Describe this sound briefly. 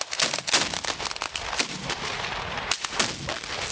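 Ground-level firework battery in the Bolognese style (batteria alla bolognese) going off.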